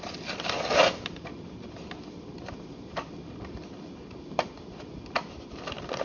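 Thin plastic blister packaging being handled: scattered sharp clicks and crinkles, with a longer rustle about half a second in.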